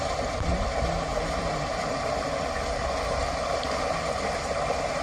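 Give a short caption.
Steady background noise.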